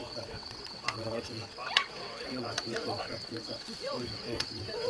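Crickets trilling steadily at one high pitch, with faint distant shouting voices and a few sharp knocks, the loudest about two seconds in.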